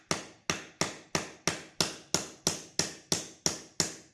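Hammer striking metal in a steady run of about thirteen even blows, about three a second, each ringing briefly: tapping a needle bearing into a motorcycle's Pro-Link suspension linkage.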